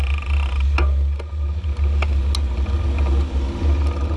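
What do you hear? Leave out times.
Riding a motorcycle through city traffic: heavy wind rumble on the microphone over the running engine and passing traffic.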